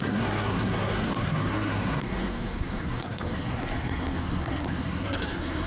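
Tractor engine running steadily under load while pulling a harrow, its low drone changing note about two seconds in. Scattered sharp clicks are heard over it.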